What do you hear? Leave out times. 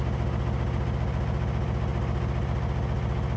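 Samsung front-loading washing machine running steadily with its drum turning a load of wet clothes, a loud, even low hum from the motor and drum.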